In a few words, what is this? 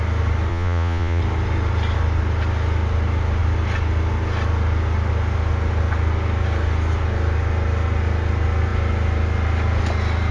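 background hum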